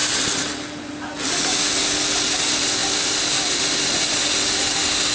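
Lego Technic scissor lift's gear drive running with a steady whir and hiss; it stops about half a second in and starts again about a second later, running on slightly quieter.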